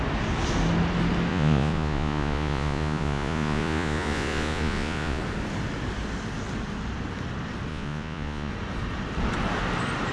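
Street traffic: car engines running with a steady hum of road noise.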